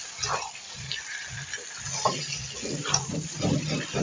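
A spatula scraping and stirring chicken pieces in thick masala inside a metal kadhai while they fry, the bhuna stage of a chicken curry. Repeated scrapes, coming faster in the second half.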